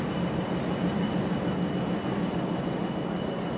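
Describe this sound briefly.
Myanmar Railways DF-class diesel locomotive running steadily at the station platform with a dense, even rumble.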